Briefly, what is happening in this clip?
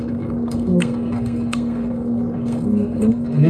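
Eating noodles with chopsticks: faint clicks and small mouth and chewing sounds over a steady low hum.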